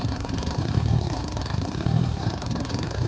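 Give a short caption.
Sonalika 60 RX tractor's diesel engine running hard under load while the tractor is stuck in mud.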